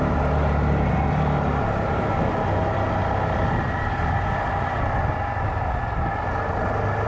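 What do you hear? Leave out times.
Yamaha Kodiak 450 ATV's single-cylinder engine running steadily while riding, with a steady higher whine above the engine drone.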